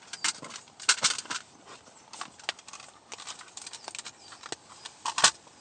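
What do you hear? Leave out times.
Things being handled: an irregular run of sharp clicks and knocks.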